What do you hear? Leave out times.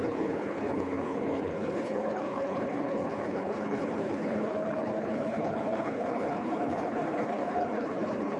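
Diesel engine of a heavy earthmoving machine running steadily under load.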